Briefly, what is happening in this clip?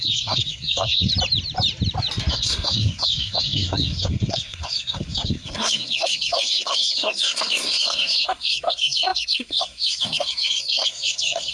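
Newly hatched chicks peeping continuously, many at once in a rapid stream of high chirps, while the mother hen, a broody desi hen, clucks.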